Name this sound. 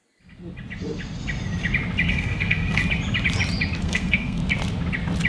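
birds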